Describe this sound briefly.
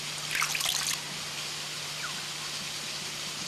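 A New Zealand scaup hopping out of the water onto a log.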